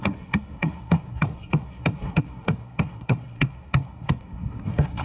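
Rapid, even hammer blows on a fresh conch shell against a concrete wall, about three a second, each a sharp knock with a short high ring. The blows knock a hole in the shell so the conch can be cut loose and cleaned. They pause briefly near the end, then resume.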